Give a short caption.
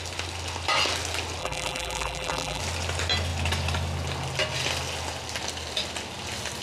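Chopped beef tripe sizzling steadily as it fries in hot oil on a comal.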